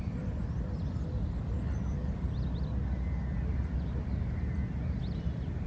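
Outdoor waterside ambience: a steady low rumble with a few faint, high bird chirps over it.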